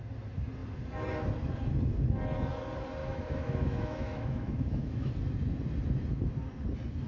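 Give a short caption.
Diesel locomotive air horn sounding a series of long and short chord blasts, the later ones weaker, over the steady rumble and rolling noise of a passing double-stack intermodal freight train.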